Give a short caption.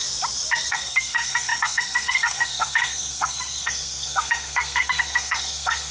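Chorus of treefrogs, yellow treefrogs among them, calling in dense streams of short rapid notes.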